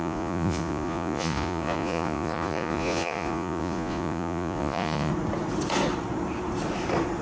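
Hands handling a white cardboard box and its packed contents: a scatter of short light knocks, taps and rustles, over a steady low hum.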